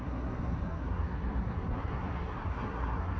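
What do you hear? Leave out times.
Steady road traffic on a wide city avenue: a continuous rumble of car engines and tyres that swells now and then as vehicles pass close by.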